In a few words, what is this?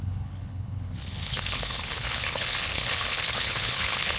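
frying oil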